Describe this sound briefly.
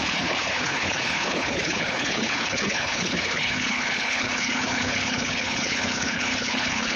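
Ural sidecar motorcycle's air-cooled flat-twin engine running steadily while riding slowly.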